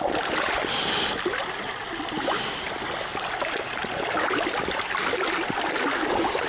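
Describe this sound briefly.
Shallow river riffle.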